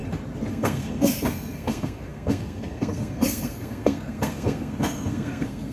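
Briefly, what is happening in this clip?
Passenger coaches of an express train passing close by at speed. There is a steady rumble of wheels on rails, with frequent sharp clicks as the wheels cross rail joints.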